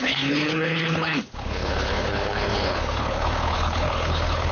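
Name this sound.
cow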